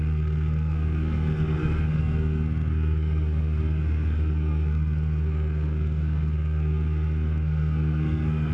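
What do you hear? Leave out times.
Twin Comanche's two four-cylinder Lycoming piston engines and propellers running steadily in flight, heard inside the cockpit as a loud, even drone.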